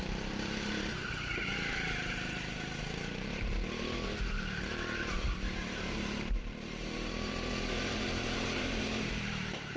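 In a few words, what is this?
go-kart engine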